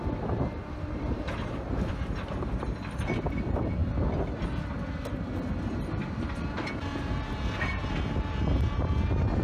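Tracked excavator working a rock face at a distance: its engine gives a steady rumble, with irregular knocks and clatter as its arm works against rock that will not crack.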